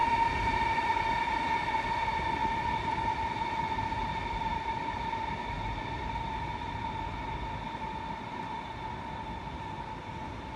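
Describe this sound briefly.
CRH high-speed electric train running through a station.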